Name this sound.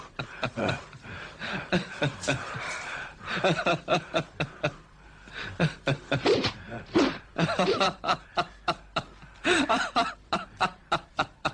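laughter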